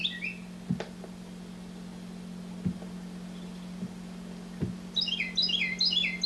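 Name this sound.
bird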